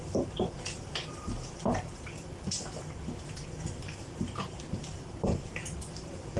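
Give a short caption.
Wooden spoon stirring thick crêpe batter in a bowl: irregular soft clicks and wet squelches as the spoon knocks the bowl and works the flour and milk, the batter still lumpy and being mixed smooth as milk is added little by little.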